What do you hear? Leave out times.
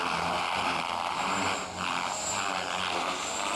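A 450-size radio-controlled helicopter hovering and flying low.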